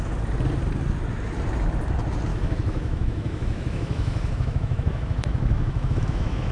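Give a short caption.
Street traffic: the steady rumble of passing vehicle engines.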